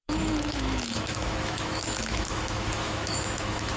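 Scattered sharp plastic clicks and light crinkling from plastic snack sealer sticks and their clear plastic packaging being handled, over a low steady hum. The sound starts suddenly just after the beginning.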